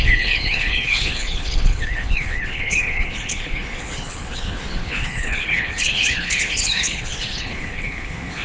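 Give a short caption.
Several birds chirping and trilling in overlapping calls, over a low rumble.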